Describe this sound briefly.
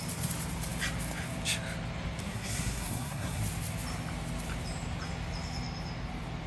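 Two puppies, a golden retriever and a brindle pup, play-wrestling on grass, their play making only small, quiet sounds. A steady low mechanical hum runs underneath.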